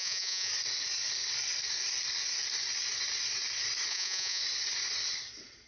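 Aerosol can of face hair-identifier spray hissing in one long continuous spray that stops about five seconds in.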